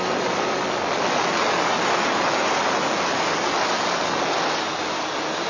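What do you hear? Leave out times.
Turbocharged Kawasaki ZX-6R 636 inline-four running steadily at low revs.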